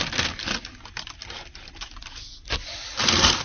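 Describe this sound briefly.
Tissue paper crinkling and rustling in a cardboard shoe box as a sneaker is handled, in three bursts, the first and longest the loudest.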